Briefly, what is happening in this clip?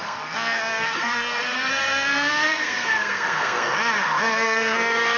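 Small SH .18 nitro engine of a 1/8 HSP Camper RC buggy running during break-in at just under half throttle. Its high whine climbs and falls as the throttle is opened and eased.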